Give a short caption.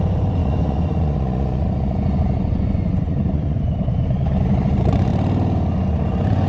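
Harley-Davidson Breakout's Milwaukee-Eight V-twin with aftermarket exhaust pipes, running at low road speed.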